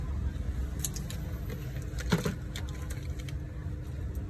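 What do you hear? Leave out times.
Small salted crabs clicking and rattling against each other and the plastic tub as they are picked out by hand: a few scattered sharp clicks.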